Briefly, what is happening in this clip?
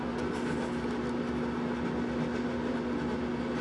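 A steady mechanical hum with a constant low tone over an even hiss, unchanging throughout.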